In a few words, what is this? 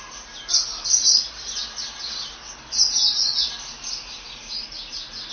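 finch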